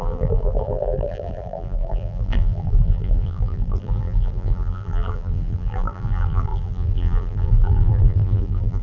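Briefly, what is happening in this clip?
Muffled underwater water noise picked up with the microphone submerged: a steady low rumble of moving water with faint gurgling and scattered small clicks.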